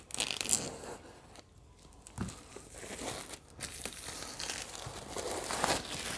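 Clear plastic shrink wrap being torn and pulled off a board game box, crinkling in irregular bursts.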